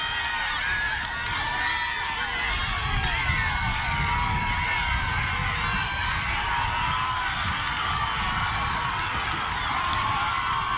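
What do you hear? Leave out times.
Crowd of spectators shouting and cheering, many voices overlapping at a steady level, with some held high shouts standing out.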